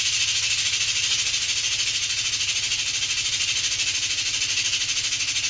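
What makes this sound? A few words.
hydraulic press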